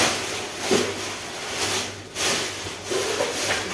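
Plastic shopping bag rustling and crinkling in irregular spurts as groceries are taken out of it and handled.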